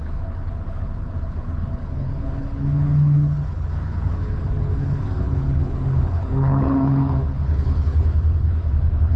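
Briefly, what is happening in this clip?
Car creeping forward at low speed.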